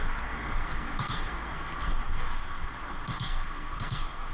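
A few faint clicks of a computer mouse, some in quick pairs, spread through near silence.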